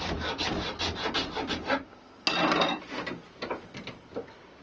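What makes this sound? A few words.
file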